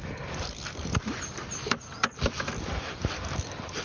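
Spinning fishing reel being cranked while playing a hooked fish, with scattered sharp clicks and knocks from handling the rod and gear.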